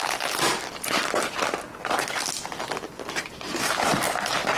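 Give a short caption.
A tape-sealed cardboard ration box being opened by hand and its packaging handled.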